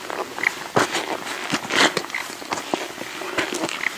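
Footsteps crunching on a dirt and rock trail: scattered steps and scuffs, with a sharper knock about a second in and the loudest crunch about two seconds in.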